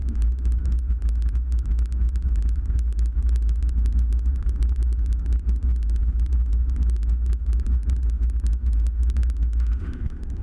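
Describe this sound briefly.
Cozy Mk4's rear-mounted pusher piston engine running steadily at low power while the plane taxis, heard from inside the cockpit as a deep, continuous rumble.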